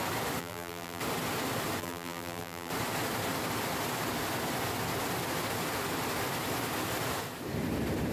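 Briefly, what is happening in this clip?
Steady rush of a small waterfall pouring over a stone weir into a river pool.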